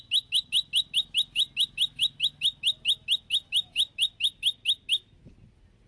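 Common tailorbird singing a fast, even run of loud, short rising notes, about five a second, which stops a little after five seconds in.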